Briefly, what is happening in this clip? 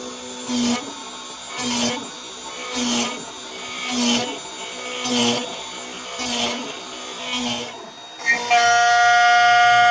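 CNC milling machine's spindle whining as an end mill cuts a metal plate.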